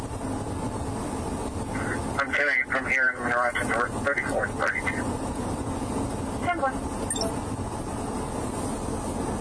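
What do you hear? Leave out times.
Steady road and engine noise inside a moving Ford patrol car's cabin.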